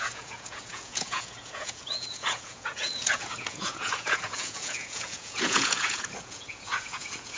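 A Keeshond and a mixed-breed dog play-fighting and chasing: irregular short yips and panting, with a louder rough burst about five and a half seconds in.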